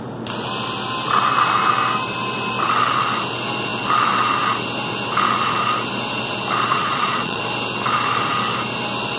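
Cordless drill running in low gear, spinning a valve against its seat in a VW 1.8T 20-valve cylinder head with 220-grit lapping compound between them. The pitch and grinding shift about once a second as the valve is pressed onto the seat and lifted off: the compound cutting the seat for a good seal.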